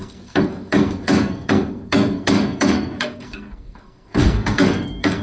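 Hammer blows on the end of the drag rail's old rear axle, driving it out through its bearing hubs: a quick series of metal-on-metal strikes, about two a second, then a short pause and a few more, heavier ones.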